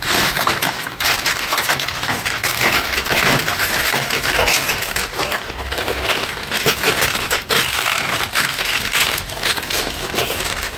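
Aluminium foil crinkling and crackling as it is crumpled and crimped by hand around a plate, a dense run of small crackles that goes on throughout.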